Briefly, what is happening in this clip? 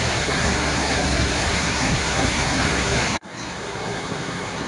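Steady rush of water with wind on the microphone: a small river running high and muddy in flood after heavy rain.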